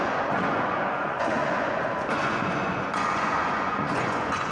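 Ball hockey play on a hardwood gym floor: sticks and the ball knocking against the floor and each other in a string of sharp knocks, echoing in the gymnasium.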